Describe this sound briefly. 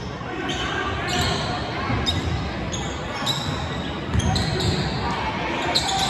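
A basketball bouncing irregularly on a hardwood gym floor during play, with the voices of players and spectators, all echoing in the gymnasium.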